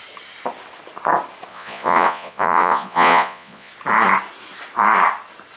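A Chihuahua makes a string of short vocal sounds, about seven of them unevenly spaced, starting nearly one and a half seconds in.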